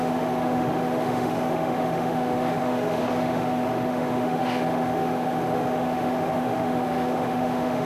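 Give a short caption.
Steady hum of a running machine with two constant tones, with a few light clicks and knocks scattered through it.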